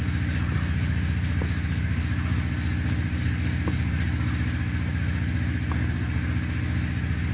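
A steady low mechanical hum, like a motor running, with faint scattered clicks over it.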